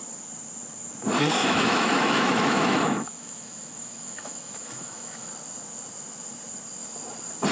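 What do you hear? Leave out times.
A man blowing hard on burning charcoal briquettes in a grill to get them going without lighter fluid.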